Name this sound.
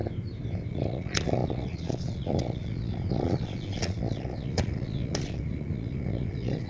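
cat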